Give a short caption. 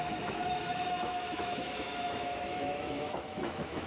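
Kintetsu limited express electric train pulling out and running past.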